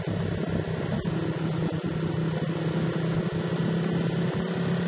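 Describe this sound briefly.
Motorcycle engine running at a steady cruise, a low even hum heard muffled through the bike-mounted camera, with road and wind noise underneath.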